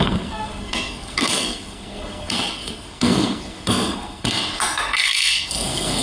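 A baby banging and slapping a small tabletop with its hands and toy pieces: sharp, irregular knocks and taps, about one or two a second.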